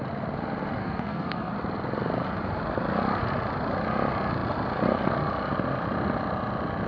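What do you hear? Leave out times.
Trials motorcycle engine running as the bike rides down a rocky trail, heard from on board, the level swelling and easing with the ride.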